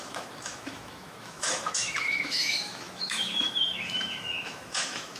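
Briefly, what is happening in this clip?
Close-up eating sounds: crunchy chewing of crispy fried chicken and chopsticks clicking against a ceramic bowl, a string of short crisp crunches and clicks.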